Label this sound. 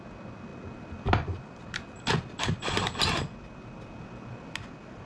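drill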